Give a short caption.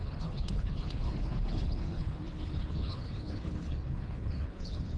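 Small birds chirping and singing over a steady low rumble.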